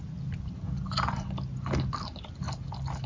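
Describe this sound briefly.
Close-up biting and chewing of chunks of wet chalk coated in clay paste, an irregular run of many sharp wet clicks.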